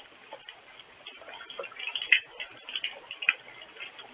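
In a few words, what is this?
rain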